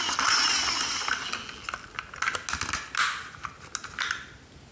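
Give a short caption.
Small plastic jars and packets of slime add-ins being handled: clicking lids, crinkling and rattling.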